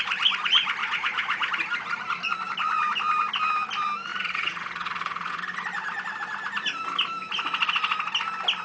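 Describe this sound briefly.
Canaries singing.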